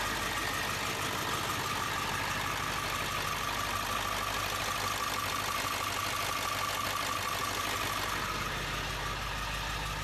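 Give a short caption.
Ford 7.3 Powerstroke V8 turbodiesel idling steadily.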